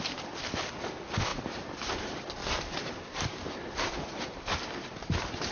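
Footsteps walking through a thick layer of dry fallen leaves, a crunch at each step, about two steps a second. Two heavier low thuds come about a second in and near the end.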